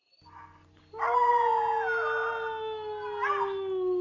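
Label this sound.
dog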